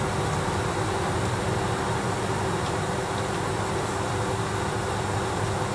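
Steady machine drone with a constant low hum and a faint steady tone, unchanging throughout.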